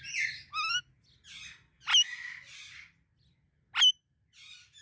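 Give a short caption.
Indian ringneck parakeet giving harsh, repeated screeching calls in quick runs of two or three.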